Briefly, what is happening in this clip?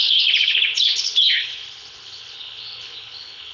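A songbird singing.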